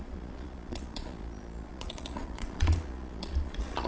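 Computer keyboard keystrokes and mouse clicks, scattered in small clusters, with a low thump about three seconds in.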